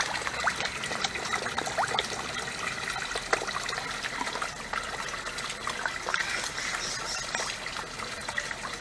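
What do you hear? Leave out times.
Water pouring from inlet pipes into a concrete koi tank, a steady splashing trickle.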